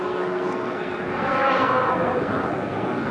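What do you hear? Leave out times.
Open-wheel race car engine running at speed on the oval, a steady high engine note.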